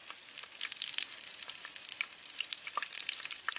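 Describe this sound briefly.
Centipedes frying in a shallow metal pan over a wood fire: a steady sizzle full of fine crackling pops.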